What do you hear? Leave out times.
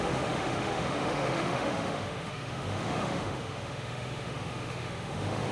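Toyota 4Runner engine idling while its automatic transmission is run through drive and reverse. A faint high whine comes and goes from the transmission pump, howling because the transmission fluid is seriously low.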